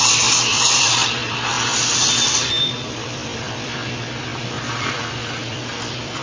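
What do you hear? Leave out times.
Espresso machine steam wand hissing into milk in a stainless steel pitcher.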